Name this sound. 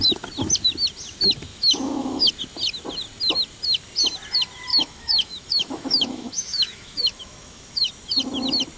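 chick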